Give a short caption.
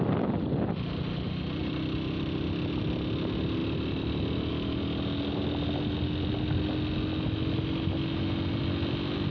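Motorcycle engine running at road speed under heavy wind noise on the microphone.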